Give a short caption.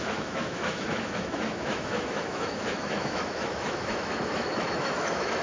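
A 3 ft gauge Beyer Peacock 2-4-0 steam tank locomotive and its train passing close by. The engine's exhaust beats come first.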